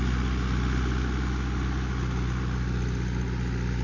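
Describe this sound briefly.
Tractor with steel cage wheels working a flooded rice paddy, its engine running steadily.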